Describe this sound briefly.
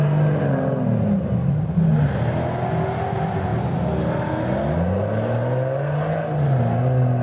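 Modified off-road 4x4 engines revving hard and repeatedly, the pitch climbing and dropping with each burst of throttle as the vehicles labour through deep mud.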